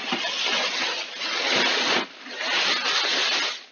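Plastic bag and cardboard rustling and rubbing as a bagged video recorder is handled and lifted in its cardboard box, in long stretches with brief pauses about halfway and near the end.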